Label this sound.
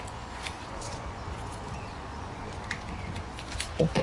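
workbench handling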